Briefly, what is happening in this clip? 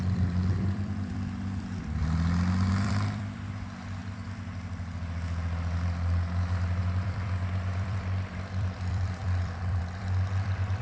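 Farmall 560 tractor's six-cylinder engine running steadily under load while pulling a plow through the soil. Its pitch sags and recovers a couple of times as the engine lugs.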